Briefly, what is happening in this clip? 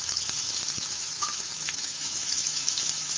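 Sliced onions sizzling hard in hot mustard oil in a kadai, a loud steady frying hiss, with a spatula stirring them through the oil.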